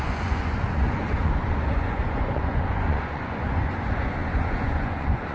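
Wind buffeting the microphone: an uneven low rumble with a steady hiss above it and small gusty peaks, with no clear tone or impact.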